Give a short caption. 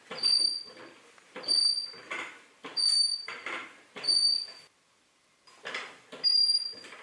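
Hydraulic trolley jack being pumped by its long handle.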